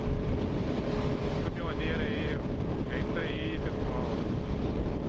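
Wind rushing over the microphone of a sport motorcycle riding at highway speed, with the engine's steady hum underneath.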